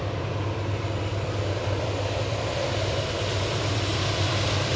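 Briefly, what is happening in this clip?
Iron ore train passing.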